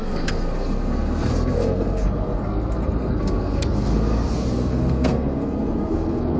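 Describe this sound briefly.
Car running on the road, heard from inside the cabin.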